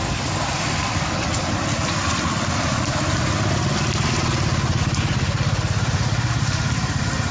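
A motor engine running with a low, fast-pulsing rumble that grows louder through the middle.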